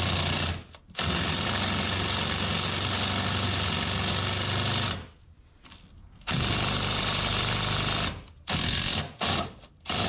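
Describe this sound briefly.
Impact wrench hammering in several runs.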